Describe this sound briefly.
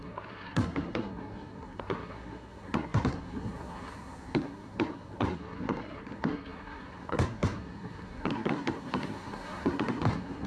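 Aerial fireworks bursting.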